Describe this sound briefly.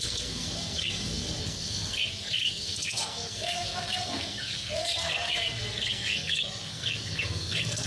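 A cage of budgerigars chattering: many short, sharp chirps and warbling calls, over a steady low hum.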